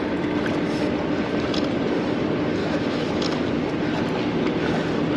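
A steady low hum over a constant wash of wind and water noise.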